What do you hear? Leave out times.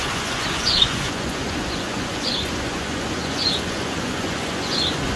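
Steady heavy rain falling on a garden.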